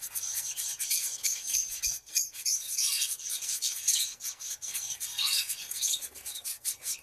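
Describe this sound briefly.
Zebra finches calling: a dense, continuous run of short, high-pitched chirps.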